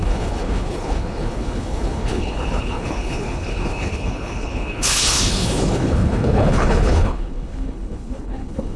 Brussels, Métro Louise and further.